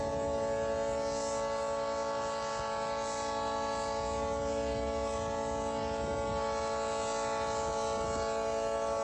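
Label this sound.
ship horn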